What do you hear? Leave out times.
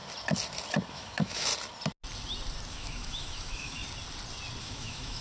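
Seven sharp knocks of a hand tool striking into a wooden stick as it is split.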